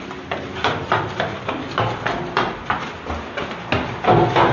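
Footsteps climbing a flight of stairs, a regular run of short knocks about three a second, a little louder near the end.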